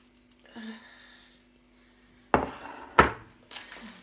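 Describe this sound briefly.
Frying pan set down on a glass-ceramic hob.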